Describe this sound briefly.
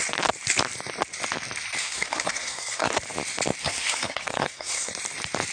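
Footsteps through dry fallen banana leaves and undergrowth: irregular crunching and crackling of dry leaves underfoot.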